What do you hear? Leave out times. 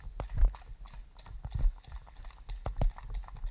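Horses' hooves clip-clopping at a walk on a tarmac road, heard from the saddle; an irregular run of hoofbeats, some much louder than others.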